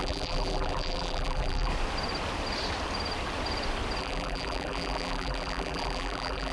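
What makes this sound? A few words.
knocking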